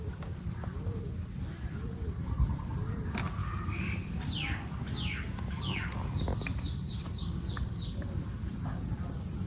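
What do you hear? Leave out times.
Insects chirring outdoors: a steady, high, shrill drone.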